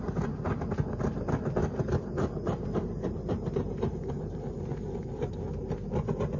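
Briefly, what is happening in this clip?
Handheld butane torch burning with a rushing, fluttering hiss, its flame passed over wet epoxy resin to pop surface bubbles.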